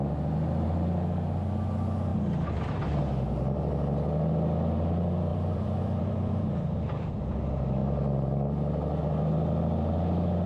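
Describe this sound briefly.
Semi truck's diesel engine idling through twin vertical exhaust stacks, heard close up: a steady low rumble whose pitch shifts slightly now and then.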